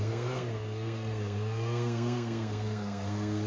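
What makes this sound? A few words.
UTV engine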